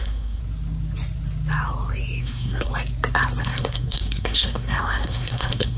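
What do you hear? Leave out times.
Soft whispering with scattered sharp clicks and taps as long fingernails handle a plastic dropper bottle of serum. A faint steady low hum lies underneath.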